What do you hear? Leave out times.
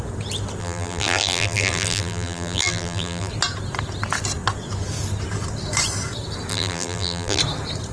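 A metal spoon clinking against bowls and scraping through a thick, wet olive-and-paste mixture, in sparse sharp clinks over a low steady hum.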